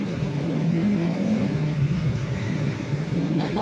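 Low, steady engine rumble of street traffic, a motor vehicle running close by.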